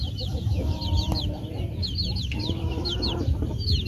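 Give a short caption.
Chickens in a coop.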